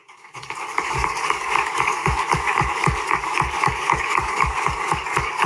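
Audience applauding. The clapping starts about half a second in and then continues steadily, with single claps standing out at about five a second.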